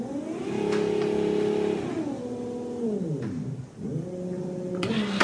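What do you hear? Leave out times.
Watersnake electric trolling motor running out of the water, tested from its foot pedal: its whine rises as it speeds up, holds.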